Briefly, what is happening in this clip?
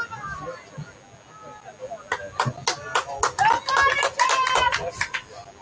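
High-pitched shouting voices on a soccer pitch.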